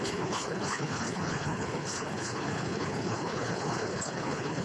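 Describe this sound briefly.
Open-top freight wagons rolling past close by as the train picks up speed: a steady rumble of steel wheels on rail, with scattered short clicks and rattles from the wagons.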